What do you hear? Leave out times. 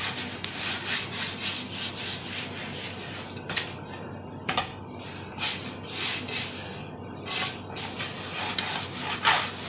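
Hands kneading and rubbing a soft flour dough against a floured earthenware bowl.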